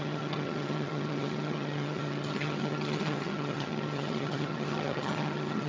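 Steady low hum of room tone, with a few faint computer mouse and keyboard clicks from about halfway through.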